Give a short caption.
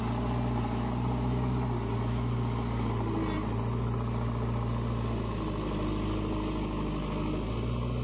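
JCB backhoe loader's diesel engine running under working load as the front loader shifts soil, its note stepping up and down as the throttle and load change.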